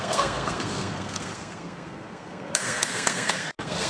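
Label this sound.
power tool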